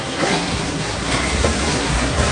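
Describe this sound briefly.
Union Pacific freight train of autorack cars rolling past close by.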